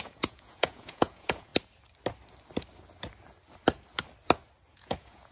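Work Tuff Gear Puzon Wilderness Bowie 7, a 7-inch SK85 steel Bowie knife, stabbed again and again into a tree trunk: a quick run of sharp knocks, about three a second, with a brief pause about two seconds in.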